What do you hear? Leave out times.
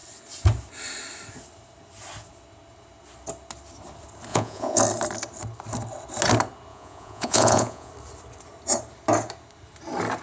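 Handling noise from a camera being adjusted by hand: irregular knocks, taps and rubbing of fingers on the device and the wooden desk, some in quick clusters.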